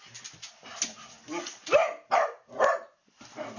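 A pit bull and a foster puppy play-fighting over a slipper: scuffling and clicking at first, then four short, loud barks from about one and a half seconds in.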